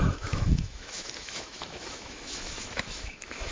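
Footsteps in long grass, with two heavier thuds about half a second and half a second in, then light rustling of grass and twigs being parted by hand.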